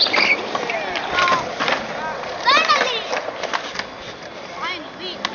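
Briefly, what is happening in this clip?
Skateboard wheels rolling on concrete ramps, with sharp clacks of boards hitting the ground again and again.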